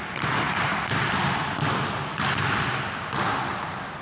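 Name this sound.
basketball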